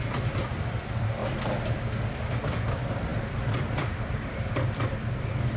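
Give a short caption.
Miniature railway train running, heard from an open passenger carriage behind its 0-6-0 locomotive: a steady low rumble with scattered clicks of the wheels on the track.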